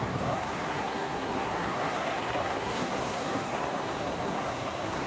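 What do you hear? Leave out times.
Sea surf washing steadily, with wind blowing across the microphone.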